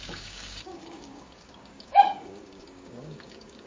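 Chicken deep-frying in a wok of hot oil, an even sizzling hiss that cuts off suddenly about a second in, then a single loud dog bark about two seconds in.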